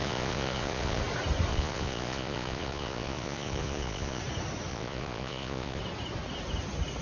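Crickets chirping in short trains of rapid pulses over a low rumble, with a few low bumps about a second in and near the end.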